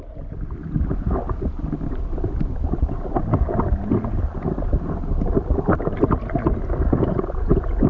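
Muffled water sound heard through an action camera held under the lake surface: a dense low rumble of sloshing water with many small clicks and knocks against the housing, getting louder and brighter near the end.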